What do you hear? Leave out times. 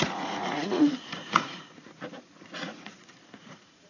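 Scissors cutting toy packaging.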